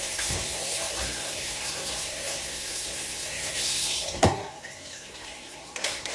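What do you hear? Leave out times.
Kitchen tap running steadily into an aluminium pot of raw chicken in the sink as the pieces are washed by hand.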